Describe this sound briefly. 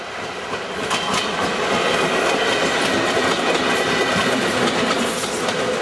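Electric multiple-unit train approaching and passing close, its wheels clacking over the rail joints with a thin, steady high squeal.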